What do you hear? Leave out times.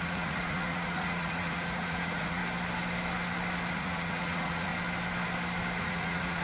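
Steady machine hum with a strong low tone, unchanging throughout, like a motor-driven fan running.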